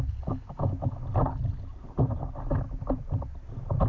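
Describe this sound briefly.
Water slapping and splashing against a stand-up paddleboard in light chop.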